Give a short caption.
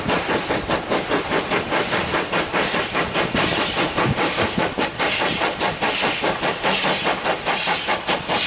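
Steam locomotive working hard up a steep 1 in 49 gradient.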